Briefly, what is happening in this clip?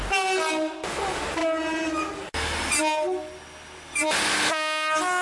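A string of British passenger trains sounding their two-tone air horns one after another, each call stepping between a high and a low note. Short stretches of passing-train rumble come between the blasts.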